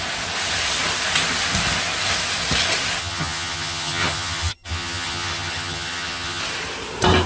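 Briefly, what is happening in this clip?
Water spinach sizzling in hot oil in a stainless steel frying pan.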